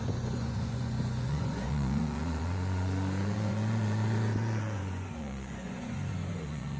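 Pontiac Sunfire's 2200 four-cylinder engine idling, then revved once: the pitch rises about one and a half seconds in, holds for a couple of seconds and falls back to idle. The owner calls the engine loud but not knocking, and puts its rough sound down to the belts and pulleys.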